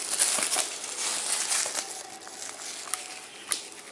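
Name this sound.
plastic wrap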